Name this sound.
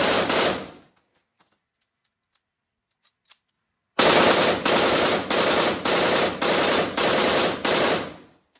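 rifle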